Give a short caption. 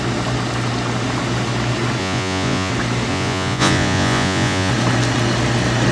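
Pot of stew chicken with red beans simmering and bubbling on a gas stove, under a steady low hum.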